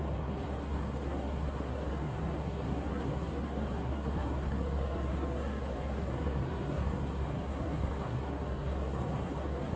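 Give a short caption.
Kubota MX5200 tractor's diesel engine running steadily under load while the New Holland haybine it drives rattles through the hay.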